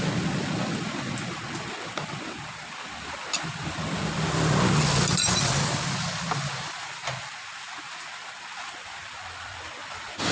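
A vehicle engine running in the background, swelling and fading about four and a half seconds in, with a few light metallic clicks.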